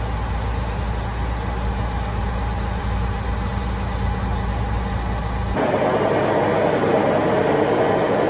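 Freightliner Inspiration heavy truck heard from inside the cab: a steady low engine hum, which about five and a half seconds in gives way to a rougher, noisier rumble of engine and road.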